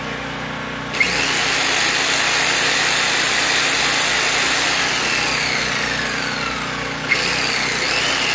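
A corded jigsaw is switched on about a second in, runs for about six seconds and is switched off, drawing its load from a Predator 4000 generator. Under it the generator's engine runs steadily with a low hum.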